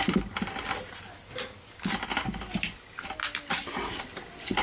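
A disc of metal segments being gripped, turned and spun by hand on a bearing: irregular clicks and knocks from hands and metal.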